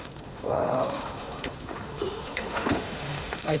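A bunch of keys jangling and clinking in a series of short metallic clicks, with a single sharp knock about three seconds in.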